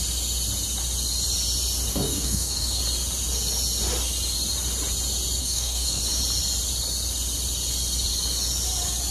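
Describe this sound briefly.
Night chorus of crickets and other insects: a steady, high-pitched pulsing trill over a low steady hum.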